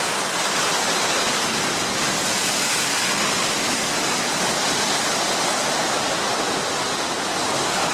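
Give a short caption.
Ocean surf churning and crashing in a narrow rocky inlet: a loud, steady rush of foaming white water.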